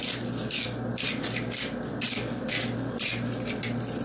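A handheld spice grinder of mixed seasoning being twisted over a frying pan. It gives a quick, uneven run of short, sharp grinding strokes, several a second, as the spice falls onto frying eggs.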